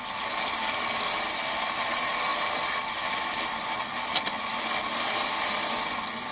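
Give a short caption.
Scroll saw running and cutting fretwork in a thin wooden board, a steady buzzing hum with the rasp of the blade in the wood.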